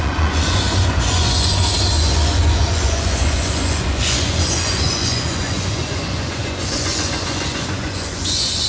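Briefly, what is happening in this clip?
A train rolling past, its steel wheels squealing in high, wavering tones against the rails.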